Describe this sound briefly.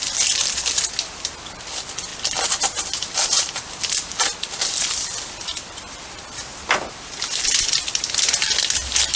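Plastic film packaging of a ground beef tube crinkling and tearing as gloved hands work it open and squeeze the meat out, in several bouts of rustling with a few sharp clicks.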